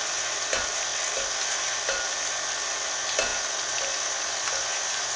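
KitchenAid stand mixer running steadily, its flat beater churning a thick cream cheese and sour cream mixture in a glass bowl, with a few faint clicks now and then.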